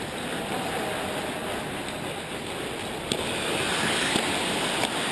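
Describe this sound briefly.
Ice hockey play on a rink: skates scraping and carving on the ice as a steady hiss.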